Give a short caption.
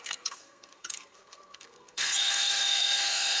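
Horizontal metal-cutting band saw running steadily with a whine and hiss as it cuts a metal rod.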